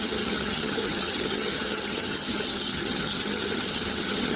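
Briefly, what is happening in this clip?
Rotary tool spinning a silicone rubber wheel against a sterling silver bezel, trimming and smoothing its serrated edge.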